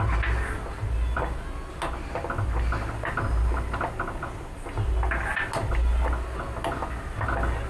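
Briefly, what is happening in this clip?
Steel spoon clinking against a steel saucepan while stirring thickening ragi porridge: a stream of light, irregular clicks.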